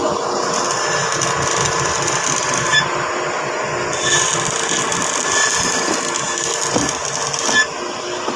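Electric arc welding on rusty steel plate: a steady crackling sizzle with a short lull about three seconds in, then cutting off near the end.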